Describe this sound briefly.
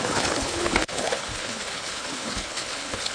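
Rain falling.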